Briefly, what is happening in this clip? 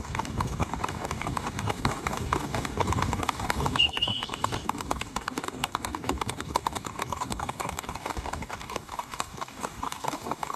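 A ridden horse's hooves striking a paved road in rapid, even hoofbeats.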